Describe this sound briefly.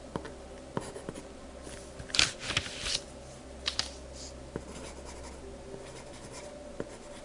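Soft lead pencil writing on paper: a quiet, irregular run of short scratches and strokes.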